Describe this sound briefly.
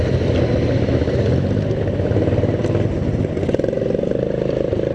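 Riding lawn mower engines running steadily as the mowers drive up a dirt trail.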